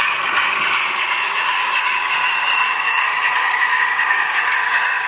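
Model V2 steam locomotive running along the track: a steady whir from its motor and wheels on the rails, the pitch drifting slightly lower.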